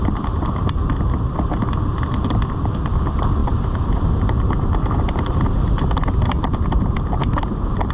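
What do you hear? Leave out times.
A car moving along an unpaved road.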